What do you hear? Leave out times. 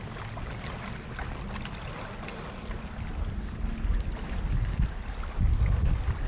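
Wind buffeting the microphone.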